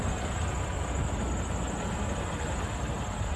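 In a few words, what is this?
truck engine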